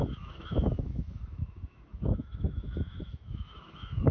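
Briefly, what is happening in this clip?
Strong gusty wind buffeting the microphone in repeated loud, uneven blasts.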